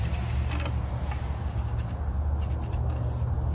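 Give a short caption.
Pencil scratching in short strokes along a wooden walking stick, tracing the edges of spiral-wound electrical tape, over a steady low rumble.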